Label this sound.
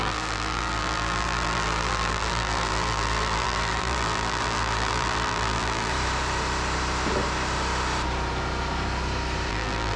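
power saw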